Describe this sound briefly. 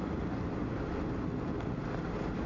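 Steady low rumble of tyre and engine noise heard from inside a moving car's cabin, even and unchanging throughout.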